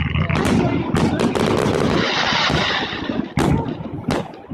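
Aerial fireworks shells bursting overhead: a quick string of sharp bangs in the first two seconds, a spell of dense crackle around the middle, then two more single booms near the end.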